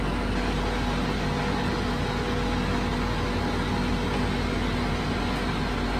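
Steady mechanical hum and hiss, with a few faint constant tones and nothing else standing out.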